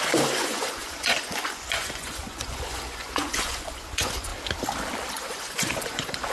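Water splashing and sloshing as a long-handled rake is dragged through mud and sticks in shallow water, with irregular sharp clicks and knocks from the tines and wood, over steadily flowing water.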